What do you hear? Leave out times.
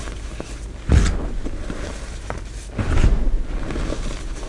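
Hands squeezing and crushing soft, powdery gym chalk.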